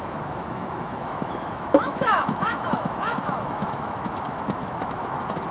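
A horse cantering on sand footing: a run of hoofbeats, with a sharper thud about two seconds in.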